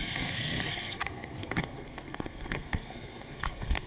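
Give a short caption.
A diver breathing through a scuba regulator underwater.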